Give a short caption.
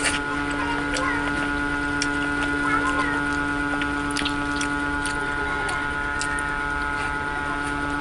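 A person chewing a mouthful of fried tofu and rice.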